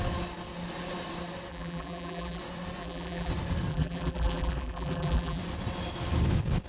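Tank cars of a freight train rolling past at speed: a steady rumble and rattle of steel wheels on rail, with a couple of heavier low thumps in the last two seconds.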